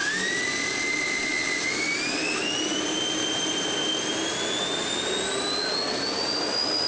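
Electric ducted fans of a large RC airliner model run up on the ground for a thrust test: a loud jet-like whine with a rushing blast of air, climbing quickly at the start, then rising further in pitch in steps to its highest near the end.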